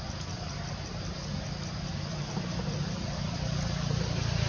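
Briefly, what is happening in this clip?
A vehicle passing on the road.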